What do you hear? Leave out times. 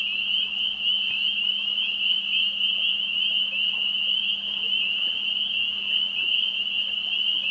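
A dense chorus of spring peepers, many high, short peeping calls overlapping into one continuous shrill trill, with a faint steady low hum underneath.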